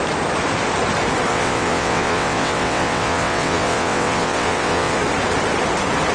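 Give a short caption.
Heavy rain falling steadily on corrugated metal roof sheets, an even, unbroken patter with no thunder.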